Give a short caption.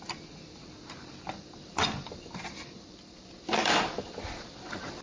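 Scattered light clicks and knocks of an AMD stock CPU cooler being handled and set down onto a motherboard's plastic cooler mounts.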